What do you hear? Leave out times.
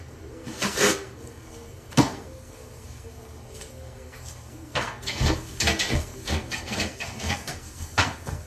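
Knocks, clatters and rubbing from a toilet being cleaned by hand.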